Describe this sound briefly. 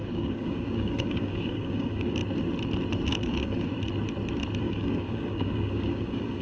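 Steady wind rumble on a bicycle-mounted camera's microphone and tyre noise on tarmac while riding uphill.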